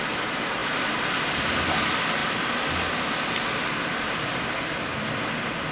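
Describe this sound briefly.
Blizzard wind hissing through snow-covered trees, with scattered light ticks.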